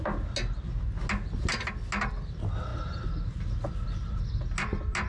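Socket ratchet clicking and tools knocking on metal while working a motor mount bolt: about eight sharp, irregularly spaced clicks, bunched in the first two seconds and again near the end.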